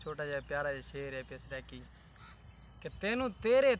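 Men talking, then two loud, short calls near the end, each rising and falling in pitch.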